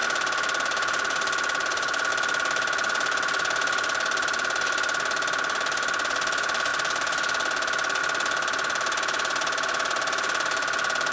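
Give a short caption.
Home-movie film projector running with a steady, even mechanical whirring clatter.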